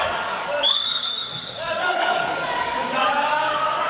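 A handball bouncing on a wooden sports-hall court among shouting voices of players and spectators, with a high whistle blast about a second in, lasting about a second.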